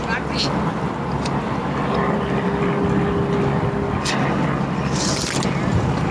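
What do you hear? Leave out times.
A few faint clicks and taps from a plastic crab gauge and a wire-mesh castable crab trap being handled while a Dungeness crab is measured for legal size.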